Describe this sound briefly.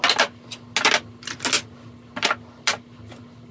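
Small plastic makeup compacts, pots and tubes clicking and clacking as they are set down on a glass vanity top and into a plastic drawer organizer.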